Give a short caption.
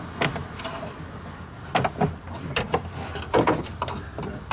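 Irregular metallic clicks, taps and clunks of a flathead screwdriver prying the wiper linkage arms off the ball studs of a car's windshield wiper transmission, over a steady low hum.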